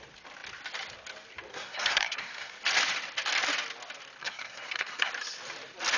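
Stiga Play Off table hockey game in play: the rods sliding and spinning and the plastic players and puck clacking against each other and the boards, in irregular bursts of rattling clatter.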